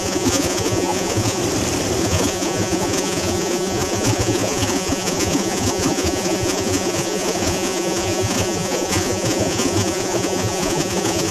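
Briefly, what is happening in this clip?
River water flowing steadily over and around rocks and boulders.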